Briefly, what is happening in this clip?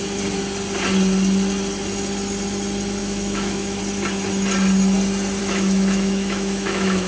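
Belt-driven corn cob grinder running, powered by an electric motor: a steady hum, with irregular knocks and crackles as corn cobs are broken up in it.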